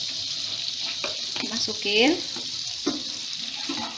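Sliced onions sizzling in melted margarine in a frying pan, with a wooden spatula scraping and stirring through them in short strokes.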